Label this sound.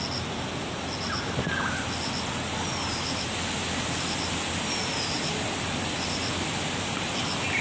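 insect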